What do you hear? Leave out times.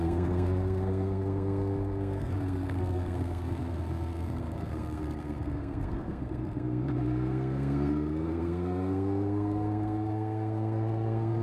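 Suzuki GSX-R750 sport bike's inline-four engine running under way.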